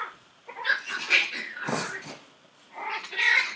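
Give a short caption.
Chihuahua puppies making high-pitched yelping cries while play-fighting, in three bouts with short pauses between.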